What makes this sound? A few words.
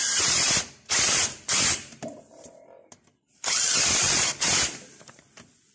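power drill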